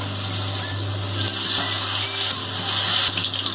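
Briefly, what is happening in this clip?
Potato pieces deep-frying in hot oil in a wok, a dense bubbling sizzle.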